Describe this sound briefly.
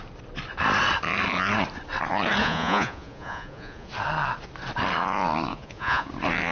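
Black puppy growling in play over its ball.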